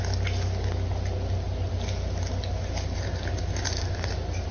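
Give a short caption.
Latex-gloved fingers rubbing, pinching and squeezing a rubbery Stretch Armstrong toy, giving soft scattered clicks and crinkles, over a steady low hum.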